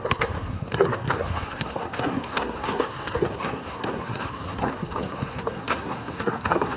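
Horse's hooves splashing and sloshing as it walks through a shallow creek: a run of irregular splashes, one after another.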